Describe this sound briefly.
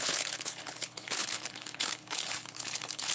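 Clear plastic bag crinkling and crackling irregularly as it is handled.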